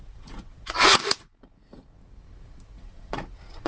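Ferrex cordless nail gun firing once about a second in, a single sharp crack as it drives a nail into a softwood block on its second try after a jam warning. Two light knocks follow near the end as the gun is set down on the wooden bench.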